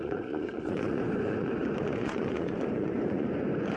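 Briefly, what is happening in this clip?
Mountain bike descending a dirt forest trail, heard from a camera on the bike or rider: a steady, loud rumble of tyres on dirt and rushing air, with frequent rattles and knocks from the bike over bumps and roots.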